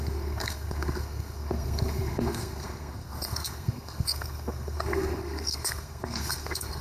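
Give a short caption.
A horse mouthing and chewing on a bit just put in its mouth, with scattered light clicks and clinks of the bit and bridle hardware.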